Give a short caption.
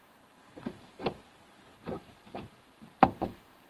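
Irregular knocks and thumps of bags and belongings being moved about in the back of a small car, heard from inside the cabin: about ten separate bumps with short pauses between them.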